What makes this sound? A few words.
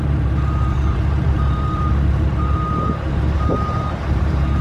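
telehandler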